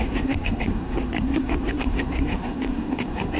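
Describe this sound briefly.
Close-up ASMR ear-cleaning sound: a bamboo ear pick scratching and scraping in an earbud, a quick, unbroken run of small crisp scratches, with the odd louder click.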